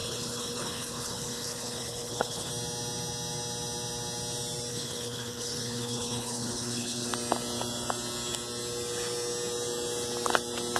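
Steady electrical mains hum, with a few faint clicks in the second half.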